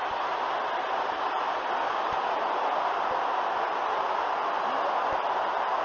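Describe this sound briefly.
A large congregation praying aloud all at once, many voices shouting their prayers together and blending into one steady wash of sound with no single voice standing out.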